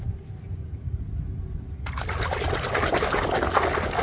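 A hand swishing and splashing through foamy, muddy soapy water in a plastic basin, with water spilling back down, starting suddenly about halfway through.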